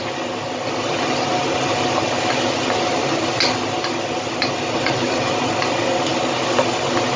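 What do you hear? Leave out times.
Chicken wings, potatoes and carrots bubbling in sauce in a wok, a steady simmering hiss.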